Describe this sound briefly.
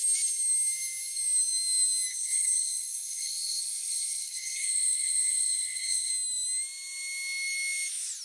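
Trim router running at high speed with a high-pitched whine, routing into a hardwood board.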